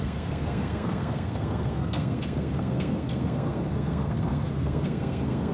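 Steady low rumble of a passenger train's coaches rolling along the rails, with wind buffeting the microphone and occasional sharp clicks.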